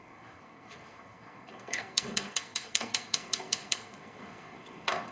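Gas hob burner's spark igniter clicking rapidly, about a dozen sharp clicks over some two seconds as the burner is lit, followed by a single knock about four and a half seconds in.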